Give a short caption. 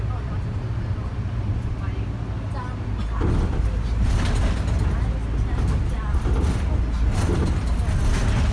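Inside a moving bus: a steady engine hum and road noise.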